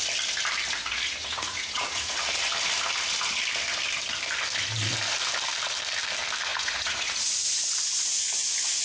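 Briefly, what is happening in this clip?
Breaded chicken nuggets deep-frying in hot oil in a stainless steel pan.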